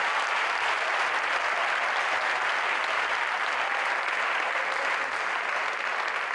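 Theatre audience applauding, a dense steady clapping that slowly dies down toward the end.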